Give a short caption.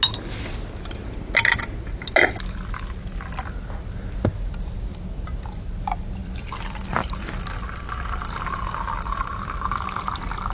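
A metal spoon clinking sharply against a glass jar, four loud clinks.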